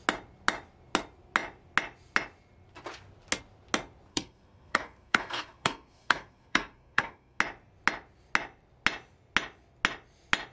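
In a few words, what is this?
hammer on anvil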